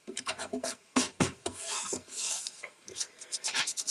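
Hands rubbing and pressing a paint inlay sheet against a painted wooden box: a run of short scratchy rubs broken by small light knocks.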